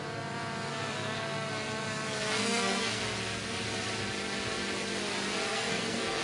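Dune buggy engine running under load, its revs climbing about two seconds in, holding, then dropping off near the end.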